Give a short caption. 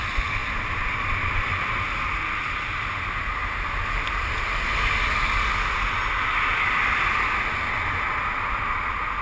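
Steady wind and road noise on a camera carried on a moving bicycle, with a few sharp knocks.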